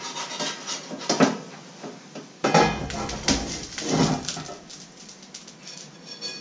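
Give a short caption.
A pan lid, a fork and a frying pan clinking, clattering and scraping against each other as pancakes are cooked and handled.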